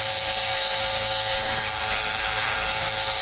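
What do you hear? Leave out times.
Electric hair trimmer buzzing steadily as its blade is run over the cheek to clear out beard hair below the cheek line.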